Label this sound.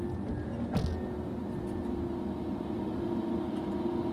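feller buncher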